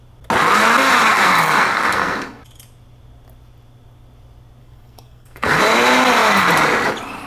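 Ninja blender running in two short pulses of about two seconds each, its motor pitch rising as it spins up and falling as it winds down. It is blending oil, added a tablespoon at a time, into whipped egg whites to emulsify mayonnaise.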